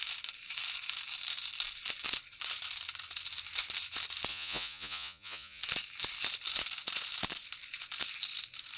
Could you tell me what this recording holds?
coindrop-sample
4 layers of coins being dropped into palms, blended and panned forming a continuous clinking sound. Always fun to see what people get up to though, so post a link here with your work if you want to :)
coins, metal, gold, cash, jackpot, coin, clinking